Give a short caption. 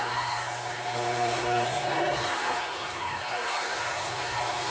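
Electric hair clipper with a number-one guard buzzing steadily as it cuts hair on the side of the head.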